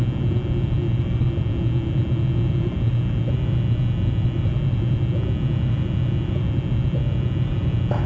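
Steady low rumble with no clear pitch, with a faint click near the end.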